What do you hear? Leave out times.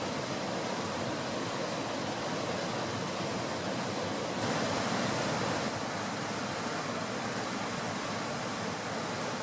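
Steady rush of a small waterfall, a stream pouring over rock ledges into white water.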